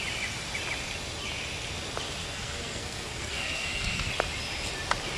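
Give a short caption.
Spring woodland ambience: small birds chirping and calling faintly, over a steady low rumble, with a few sharp ticks and snaps.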